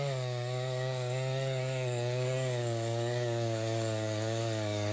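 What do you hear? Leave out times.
Large professional two-stroke chainsaw held at high revs, cutting through trembesi wood. The engine note stays steady, and a few times the revs dip briefly and pick up again.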